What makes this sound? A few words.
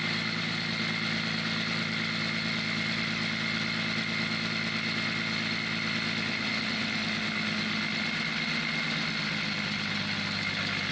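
car engine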